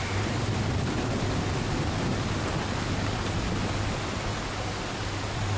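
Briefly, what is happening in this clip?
Steady rain falling.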